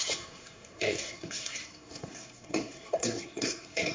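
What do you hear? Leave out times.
Soaked mixed lentils poured and scooped by hand from a steel bowl into water in a steel pressure cooker.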